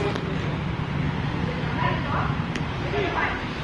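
Indistinct voices of people talking in the background over a steady noise, with two sharp knocks: a loud one just after the start and a fainter one a little before three seconds in.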